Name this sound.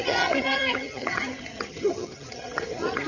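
voices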